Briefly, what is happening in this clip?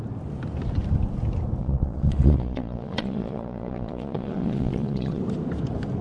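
Scattered clicks and knocks of rod, reel and hands against a plastic fishing kayak over a steady low wind rumble on the microphone.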